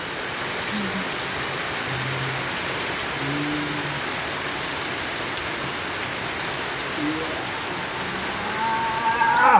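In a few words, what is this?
rain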